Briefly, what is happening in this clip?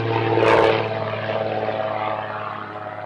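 Extra 330 aerobatic plane's six-cylinder piston engine and propeller running hard through aerobatic manoeuvres.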